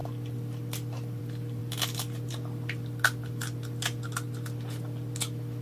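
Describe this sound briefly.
Cooked crab shell being cracked and picked apart by hand while eating, a scattering of short clicks, crackles and crunches, over a steady low hum.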